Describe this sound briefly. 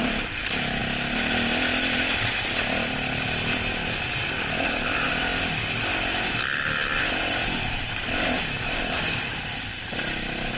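Enduro dirt bike engine running and revving under load over a rough, stony track, heard from the rider's helmet camera.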